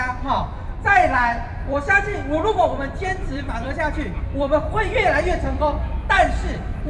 Chiang Kai-Shek Memorial Hall, Taipei City - speech
anti–nuclear power, Zoom H4n + Soundman OKM II
Zhongzheng District, Taipei City, Taiwan